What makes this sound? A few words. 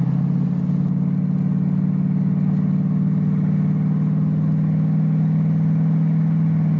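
car engine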